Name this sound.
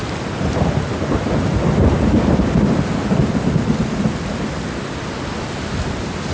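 thunderstorm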